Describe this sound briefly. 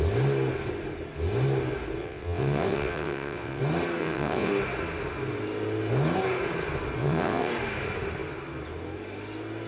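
BMW Z4 sDrive35i's twin-turbo straight-six revved repeatedly while stationary.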